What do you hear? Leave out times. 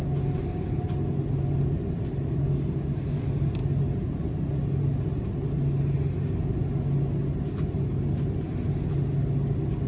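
Steady low rumble and drone of an Airbus A330 airliner heard from inside the passenger cabin.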